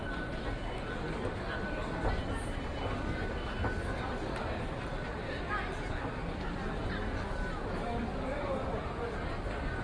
Walking out of the station, Binaural recordings, Sony PCM D100 + Soundman OKM II